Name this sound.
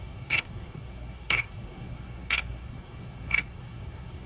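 clock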